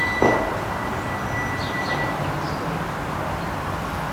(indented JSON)
{
  "title": "Rijeka, Croatia, Natural History Museum - Natural History Museum 01",
  "date": "2013-04-01 17:05:00",
  "latitude": "45.33",
  "longitude": "14.44",
  "altitude": "35",
  "timezone": "Europe/Zagreb"
}